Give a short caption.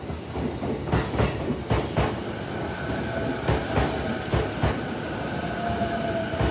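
Nambu Line commuter electric train pulling into the platform.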